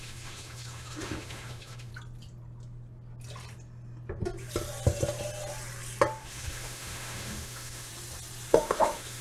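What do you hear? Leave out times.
Kitchen tap running into a stainless steel bowl as shelled green pigeon peas are swished and rinsed by hand.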